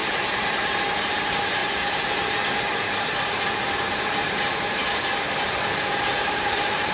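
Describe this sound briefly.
Heavy engine lathes turning large steel electric-motor shafts.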